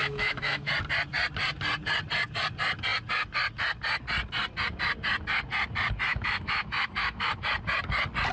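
LGB G-scale model train running, with a steady rhythmic chuffing of about five or six hiss-like beats a second.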